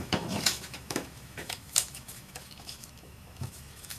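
Light taps and paper rustling as sticky notes are pressed down by hand to hold a stencil on a card on a tabletop: a few scattered soft taps, the clearest about two seconds in.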